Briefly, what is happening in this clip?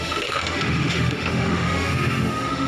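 An engine running steadily, with a low hum and a constant high whine, and a few light clicks over it.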